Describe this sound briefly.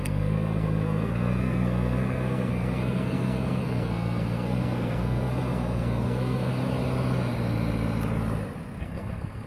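JCB backhoe loader's diesel engine working hard as the front bucket pushes soil, its pitch stepping up and down with the throttle.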